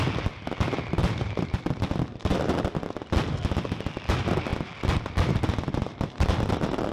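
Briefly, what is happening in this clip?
Fireworks display: a dense, continuous barrage of aerial shell bursts, bangs and crackle.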